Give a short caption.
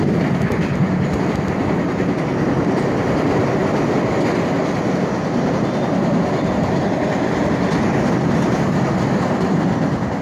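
Passenger train running along the line, heard from inside the car: the steady, even noise of the wheels on the rails.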